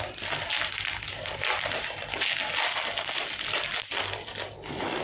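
Plastic bubble-wrap packaging crinkling and crackling as it is handled and pulled at by hand, with irregular sharp crackles.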